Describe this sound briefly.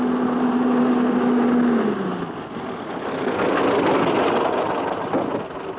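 A military jeep drives past on sand.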